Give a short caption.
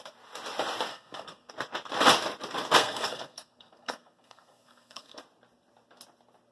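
A resealable plastic bag of brown rice crinkling as it is handled.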